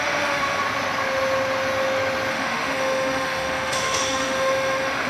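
CNC aluminium profile roll-bending machine running as its rollers feed and bend an aluminium profile: a steady mechanical hum with a faint whine that comes and goes, and a brief high-pitched squeak about four seconds in.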